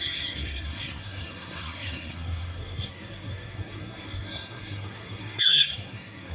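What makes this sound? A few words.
parakeet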